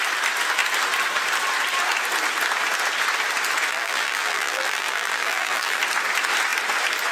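A large room full of people applauding steadily, celebrating confirmation that the spacecraft's engine burn succeeded.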